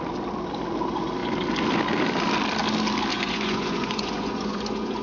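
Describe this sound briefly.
Remote-control model military vehicles running over grass.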